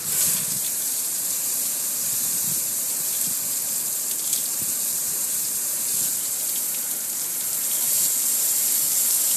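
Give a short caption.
Steady hiss of water sprayed from a hose onto a soapy gas grill, rinsing the soap off and splashing onto the metal and the concrete below.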